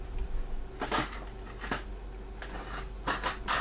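A few faint light clicks and rustles of small objects being handled on a workbench, over a low steady hum.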